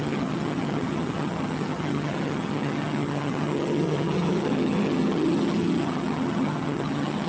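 Steady drone of an idling Amtrak passenger train standing at the station, its diesel engine and generators running. About three and a half seconds in, a louder wavering, pitched sound rises over the drone for about two seconds.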